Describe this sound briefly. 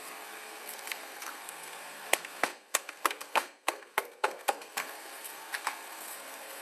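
Dead-blow mallet knocking on the tabs of a KTM RFS engine's aluminium crankcase to split the case halves: bursts of quick blows with pauses between, over a faint steady hum.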